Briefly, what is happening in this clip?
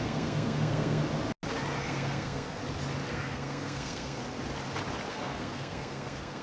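Outboard engines on center-console fishing boats running at speed through choppy water. A low, steady engine drone sits over the rush of hull spray and breaking waves.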